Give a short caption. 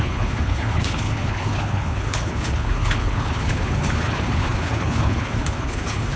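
Pages of a large hardcover book being handled and turned by hand: soft paper sounds with a few light ticks, over a low steady hum.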